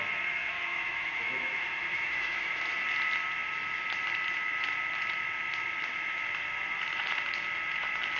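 A plastic snack packet crinkling and crackling as it is handled, with scattered short crackles and one sharper click near the end, over a steady high-pitched electric whine made of several pure tones.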